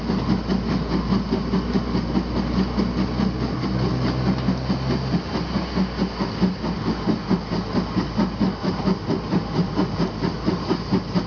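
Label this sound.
steam locomotive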